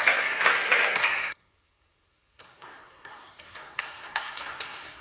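Table tennis rally: a quick run of sharp clicks as the celluloid-type ball strikes the rackets and table. It opens with a louder, noisier stretch that cuts off abruptly about one and a half seconds in, followed by about a second of silence before the clicking starts again.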